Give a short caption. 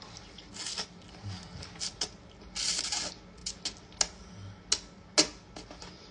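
Scattered clicks and scrapes of a metal razor, used as a fork, against a foam takeout container and the spaghetti.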